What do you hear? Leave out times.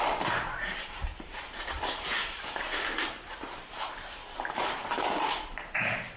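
Irregular close chewing and sucking noises from a puppy gnawing a plastic ball and a baby macaque sucking on a bottle.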